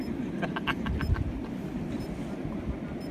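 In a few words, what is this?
ambience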